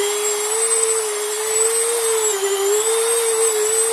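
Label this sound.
rotary tool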